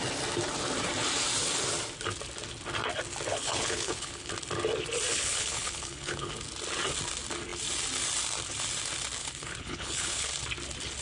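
Sugar and water sizzling in hot desi ghee in a brass karahi, the start of a sugar syrup: a hiss that swells and fades in waves. A metal ladle stirs it, with a few sharp clicks against the pan in the first half.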